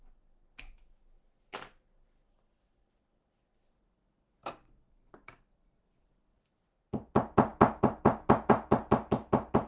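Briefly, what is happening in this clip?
A few separate light clicks and taps.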